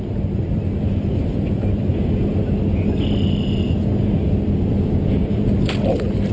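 Boat motor running steadily: a low rumble with a steady hum. A brief high-pitched tone sounds about three seconds in, and there are a few faint clicks near the end.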